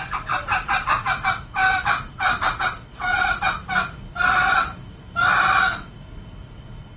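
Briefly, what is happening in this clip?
Male green junglefowl calling.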